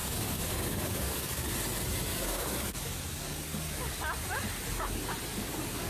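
A self-serve car wash's high-pressure wand spraying water onto a car, a steady hiss of the jet and spatter. The hiss drops a little about halfway through.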